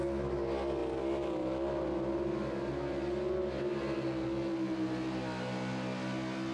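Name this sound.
truck engine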